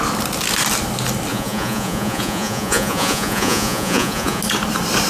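A person biting into and chewing a slice of spinach-crust pizza, quiet mouth sounds with a few small clicks, the sharpest about a second in.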